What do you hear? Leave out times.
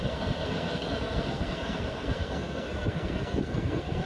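A freight train of telescopic-hood wagons behind an ET22 electric locomotive rolls past at close range in a loud, steady rumble of wheels on rail.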